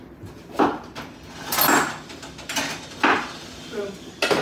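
A kitchen knife cutting through vegetables and knocking on a wooden cutting board, about four sharp chops roughly a second apart with a few lighter taps between.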